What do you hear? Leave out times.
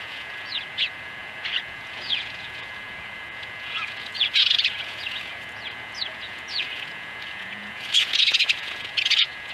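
A flock of house sparrows chirping at a feeder: short, high chirps in scattered clusters, with louder bursts of several birds calling together a few times.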